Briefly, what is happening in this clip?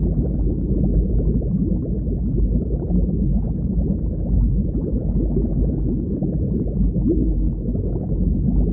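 Underwater ambience: a steady, deep, muffled wash of water noise with nothing high in it, rising and falling slightly but never stopping.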